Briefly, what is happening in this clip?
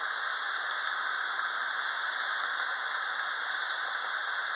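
Steady outdoor ambience.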